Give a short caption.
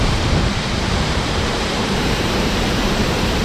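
Water pouring over the lock's spillway gates and churning in the basin below: a steady rushing noise, with wind buffeting the microphone.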